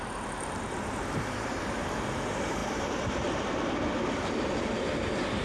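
A train rolling through a rail yard: a steady low rumble that grows slightly louder, with a few faint clicks.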